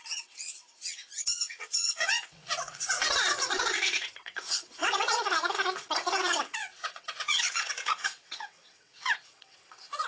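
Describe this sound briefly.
Fast-forwarded voices.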